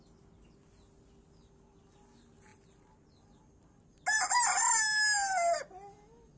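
Gold Silkie rooster crowing once: a loud crow of about a second and a half starting midway, its pitch falling at the end, with a short, quieter trailing note after it.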